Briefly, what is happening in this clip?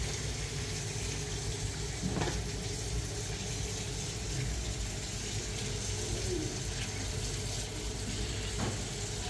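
Kitchen tap water running into a plastic colander as raw chicken pieces are rinsed by hand, with a few sharp knocks and clinks of dishes. A steady low hum runs underneath.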